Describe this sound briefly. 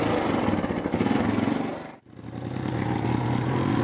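Old motorcycle engine running steadily as the bike is ridden.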